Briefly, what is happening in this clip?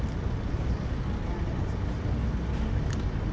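Steady low rumble of road traffic and buses.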